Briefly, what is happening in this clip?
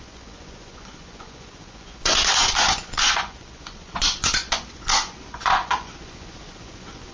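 Die-cast metal model of a Ford 12M being crushed under a bare foot.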